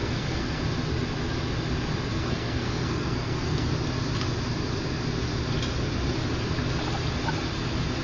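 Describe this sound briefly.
Commercial kitchen noise: a steady low rumble with a few faint clicks.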